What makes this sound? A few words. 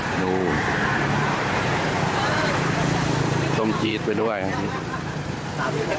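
vehicle traffic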